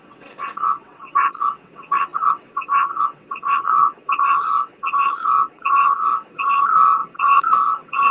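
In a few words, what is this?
beeping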